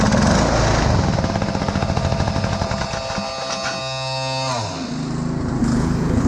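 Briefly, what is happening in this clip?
Briggs & Stratton engine on a Saber lawn tractor starting on starter fluid with full choke.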